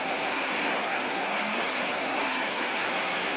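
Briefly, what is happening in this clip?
AV-8B Harrier's Rolls-Royce Pegasus jet engine.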